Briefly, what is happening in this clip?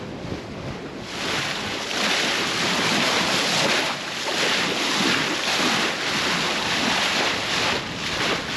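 Bow wave rushing and splashing along a sailboat's hull as it moves through the water, with wind buffeting the microphone.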